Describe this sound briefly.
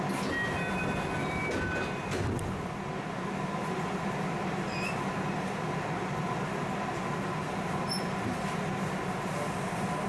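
Interior of an electric commuter train arriving at a station: a steady running hum and rumble.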